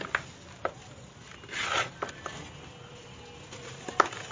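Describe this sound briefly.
Dry, dusty cement balls crushed and crumbled in bare hands: about a dozen short, gritty crunches at uneven intervals.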